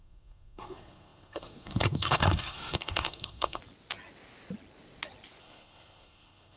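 A quick run of sharp clicks and knocks about one and a half seconds in, lasting about two seconds, then two or three single clicks. These are handling noises close to a just-unmuted computer microphone.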